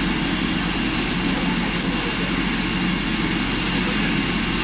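Helicopter running on the ground after landing: a steady turbine and rotor rumble with a faint, constant high whine.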